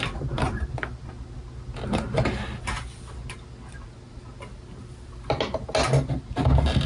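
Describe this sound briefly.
Scattered small clicks and taps of metal poles being pushed into the slots of a plastic kinetic desk toy base.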